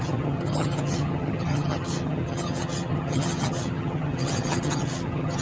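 Black Sharpie marker drawing on paper: a string of short scratchy strokes and dabs with pauses between, as lines and dots are added. A steady low hum runs underneath.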